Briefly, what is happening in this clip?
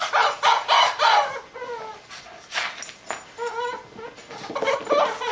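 Toy chicken clucking.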